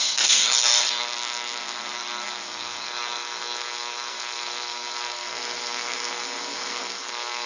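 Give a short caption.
TIG welding arc fusion-welding a stainless steel tube without filler rod: a steady electric buzzing hum.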